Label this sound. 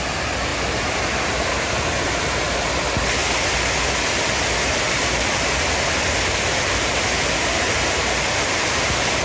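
waterfall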